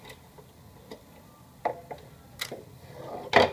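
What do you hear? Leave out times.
Scattered clicks and light knocks of a screwdriver working at screws and plastic parts in a laser printer's casing.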